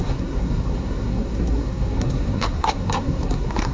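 A handful of quick computer mouse clicks in the second half, over a steady low hum of microphone background noise.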